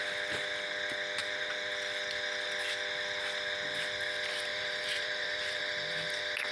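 A steady, faint background hum made of several even tones, with a hiss above it, and a small click about six and a half seconds in.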